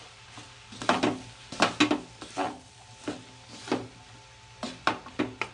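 Wooden spatulas scraping and knocking against a wok as fried rice is tossed and stirred, in irregular strokes about two a second.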